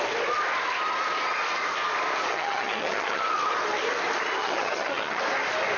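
Audience applauding, a dense steady clapping, with voices calling out over it.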